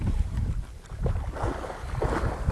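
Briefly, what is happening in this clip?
Wind buffeting the microphone in an open fishing boat, an uneven low rumble.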